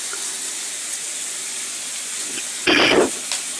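Potatoes and onions sizzling steadily in hot oil in a kadhai, with one short, loud burst of noise about three seconds in.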